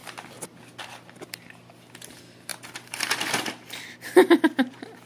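A sheet of paper crinkling and rustling as a Springer Spaniel puppy chews and tugs at it, with many light taps and clicks and a louder stretch of crinkling about three seconds in. A short sound from a voice follows about a second later.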